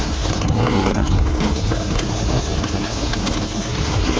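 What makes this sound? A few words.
wind noise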